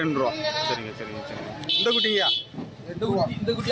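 Men's voices talking, with a goat bleating loudly once about two seconds in.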